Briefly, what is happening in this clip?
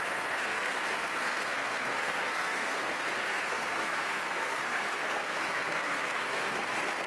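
Large audience applauding steadily, a dense, unbroken wash of clapping.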